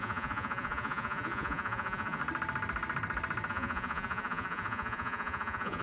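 Fishing boat's engine running steadily under way, with a fast, even knocking pulse.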